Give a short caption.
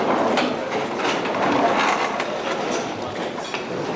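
Steady crowd din in a large hall: many people talking at once and moving about, with scattered clicks and knocks.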